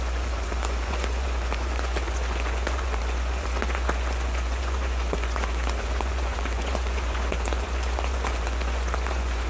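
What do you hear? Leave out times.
Rain pattering on the fabric of a hunting-style photo blind, a dense patter of many drops.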